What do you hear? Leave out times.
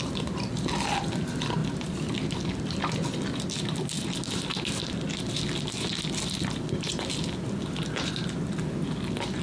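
A corgi gnawing on a raw bone: irregular crunches and sharp clicks of teeth biting and scraping on the bone.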